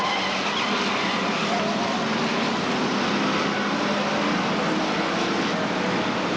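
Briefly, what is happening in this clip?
Engines of a pack of Hot Stox oval racing cars running at speed around the track, several engines blending into one steady noise.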